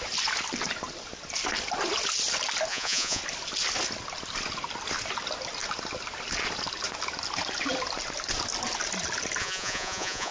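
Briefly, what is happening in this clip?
Shallow rocky stream trickling over stones, with irregular footsteps and scuffs on wet rocks mixed in.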